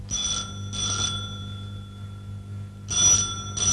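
Desk telephone ringing in pairs of short rings: two rings near the start, then two more about three seconds in, over a low steady hum.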